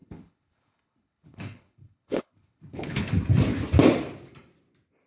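A small dog playing with an inflated rubber balloon on a hardwood floor: a few short knocks and scuffs, then a longer burst of scuffling about three seconds in.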